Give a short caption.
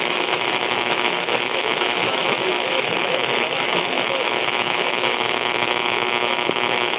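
Steady static of an AM radio receiving a distant station on 1260 kHz, with the station's own audio faded down and almost buried in the noise.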